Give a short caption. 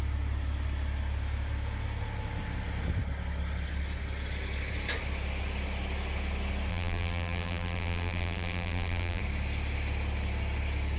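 Crane truck's engine idling steadily, with a few sharp metallic clinks from work on a truck wheel during a tire change.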